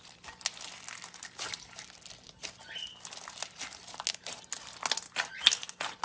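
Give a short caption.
Clear slime packed with beads being pressed and squeezed by hand: a dense, irregular crackling and clicking as the beads pop and shift.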